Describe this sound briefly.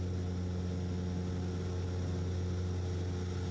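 Bombardier Dash 8 Q400 turboprop engine and six-bladed propeller heard from inside the cabin in flight: a loud, steady, low propeller drone with a strong hum underneath.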